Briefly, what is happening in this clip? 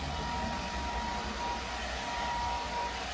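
Handheld hair dryer running steadily: a rush of blown air with a steady whine.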